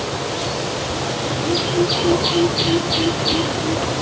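Outdoor ambience with a steady hiss. In the middle, an animal calls a short run of about six evenly spaced notes, roughly three a second.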